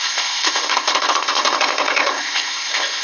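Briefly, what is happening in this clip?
Light metallic clicks and knocks as a steel roll-cage tube is handled against the car: scattered taps.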